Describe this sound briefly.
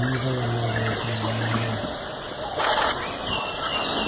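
Camera shutter clicks, single and spread irregularly, over a steady high chirring of insects.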